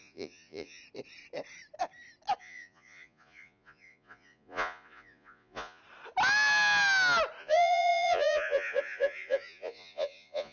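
A string of short sharp clicks and taps. About six seconds in comes a loud, drawn-out human cry, then a second high cry that breaks into a run of laughter.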